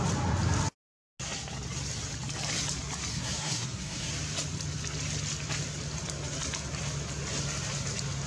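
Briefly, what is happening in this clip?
Steady outdoor background hum with a few sharp clicks.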